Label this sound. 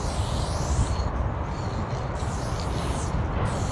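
spray can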